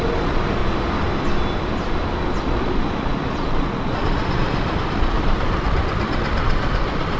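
Danhai light rail tram running past, a low rumble that is strongest about halfway through, over steady street noise.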